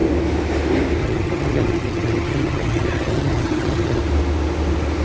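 Steady rumble of a moving passenger train heard from inside the carriage, with no breaks or distinct knocks.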